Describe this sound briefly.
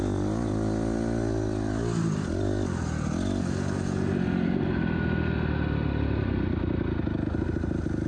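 Onboard sound of a Honda dirt bike's engine under way, its pitch climbing and falling again and again as the throttle is opened and closed.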